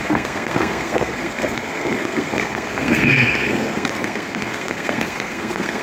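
Rain falling on a wet street: a steady hiss with scattered drop ticks, briefly louder about halfway through.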